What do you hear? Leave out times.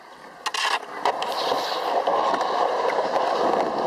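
Skateboard wheels rolling on concrete, with the sharp clacks of board pops and landings.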